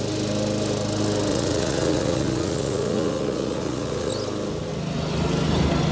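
Walk-behind lawn mower's small engine running steadily under load while mowing grass. About four and a half seconds in it gives way to a zero-turn riding mower's engine with a lower, pulsing note.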